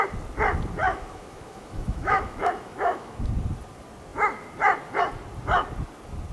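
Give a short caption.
Dogs barking in repeated bouts of about three to five quick barks, with short pauses between bouts.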